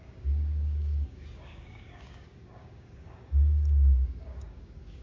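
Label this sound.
rooster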